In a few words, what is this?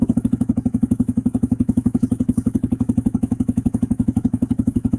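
motorcycle exhaust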